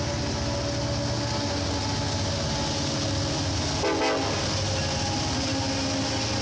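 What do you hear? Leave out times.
Freight train passing.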